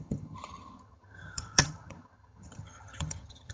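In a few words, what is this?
clicks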